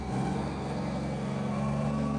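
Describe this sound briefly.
FV432 Rolls-Royce K60 six-cylinder two-stroke opposed-piston multi-fuel engine running out of the hull, just after starting.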